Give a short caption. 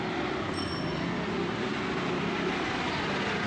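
City street ambience: steady traffic noise from passing engines, with scattered short horn beeps and indistinct voices of people nearby.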